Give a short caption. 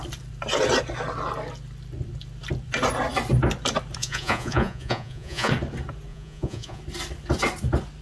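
Wooden spoon knocking and scraping against a nonstick frying pan as chunks of tofu are stirred and turned.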